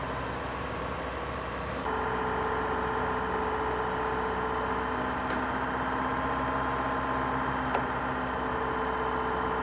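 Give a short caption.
A truck-mounted crane's engine running steadily.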